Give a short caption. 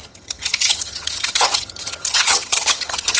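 Plastic wrapper of a 1991 Topps Stadium Club baseball card pack crinkling and tearing as it is peeled open by hand, in a string of irregular crackles.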